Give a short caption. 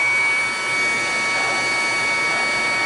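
A small electric motor whirring steadily, with several steady high whining tones on top and no pauses.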